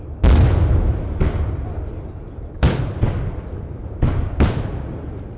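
Aerial firework shells bursting overhead: about seven sharp booms, some in quick pairs, each trailing off in a rolling echo, the loudest about half a second in.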